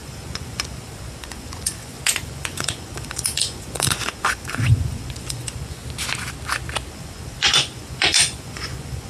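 Small plastic slime containers handled and twisted open: scattered plastic clicks and taps, with two louder sharp clicks close together near the end.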